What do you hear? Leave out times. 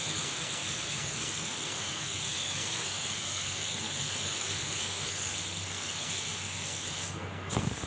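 Air-powered paint spray gun hissing steadily as it sprays paint onto car body panels.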